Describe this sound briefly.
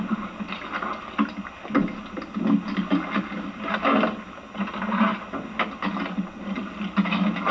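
Oyster tongs worked from a small boat: scattered knocks and clatter from the wooden shafts and the shells, over a continuous low wash that swells and fades.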